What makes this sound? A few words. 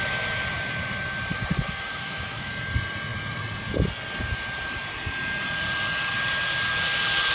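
power drill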